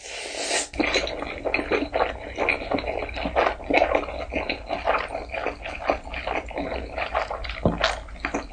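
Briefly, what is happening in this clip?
Close-miked mouth sounds of someone eating Buldak spicy stir-fried instant noodles.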